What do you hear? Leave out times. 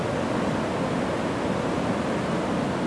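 Whitewater rapids: river water pouring over ledges and boulders in a loud, steady rush.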